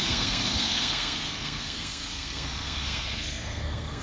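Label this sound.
truck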